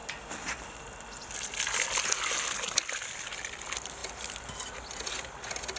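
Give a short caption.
Boiling water poured from a stainless steel pot into and over a wooden birdhouse, splashing through the box onto the snow to scald it clean.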